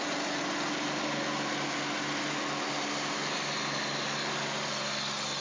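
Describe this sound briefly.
Diesel engines of heavily loaded dump trucks labouring up a steep hairpin climb: a steady engine drone whose pitch wanders slightly.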